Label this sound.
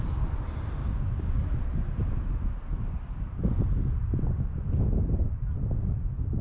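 wind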